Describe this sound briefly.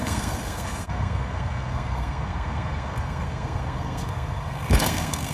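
Bicycle riding on dirt jump trails: a steady low rumble of tyres and wind on the microphone, broken by three sharp knocks spread well apart, typical of wheels landing or hitting the dirt.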